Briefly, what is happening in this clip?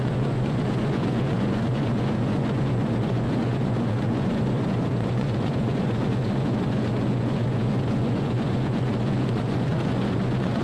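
Steady drone of B-25 Mitchell bombers' twin radial piston engines in flight: a low hum under a broad rushing noise.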